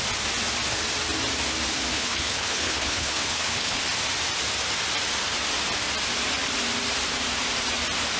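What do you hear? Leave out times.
Steady, even rush of a large indoor waterfall, with faint low tones coming and going underneath.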